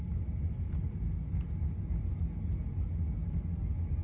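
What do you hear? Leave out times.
Jet airliner cabin noise while taxiing.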